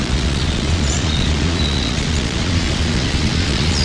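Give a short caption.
Steady rain falling, with forest birds giving short, scattered chirps now and then.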